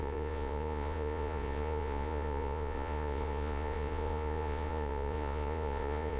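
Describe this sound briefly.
An engine running steadily: a loud, even drone with a deep rumble and a constant hum, starting abruptly just after a strummed guitar piece cuts off.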